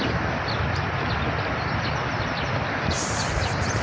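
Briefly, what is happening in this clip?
Outdoor ambience.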